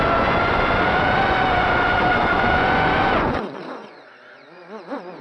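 Racing quadcopter's EMAX RS2205 brushless motors whining steadily under throttle, then cut back about three and a half seconds in, leaving a faint wavering whine as the quad tumbles at low throttle.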